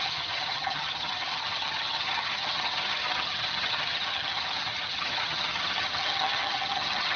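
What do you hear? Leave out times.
Flour-coated chicken pieces deep-frying in hot oil in a wok: a steady, dense sizzle with fine crackling.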